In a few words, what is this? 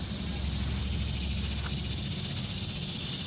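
insects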